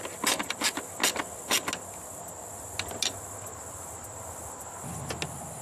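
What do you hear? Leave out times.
Hand socket ratchet clicking in quick runs as a bolt is turned, with scattered single clicks of metal handling in between.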